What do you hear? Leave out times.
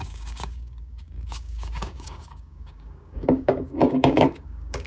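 Hands unpacking a Zuru Rainbocorns surprise egg: plastic packaging crinkling and tearing, with irregular clicks and knocks of hard plastic parts.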